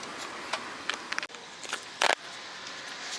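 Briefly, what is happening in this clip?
Clicks and knocks from hands working on the wiring and parts of an opened power amplifier.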